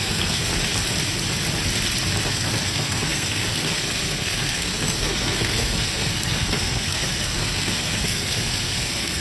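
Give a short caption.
Heavy rain pouring steadily onto wet stone paving, a dense, even hiss that holds without change.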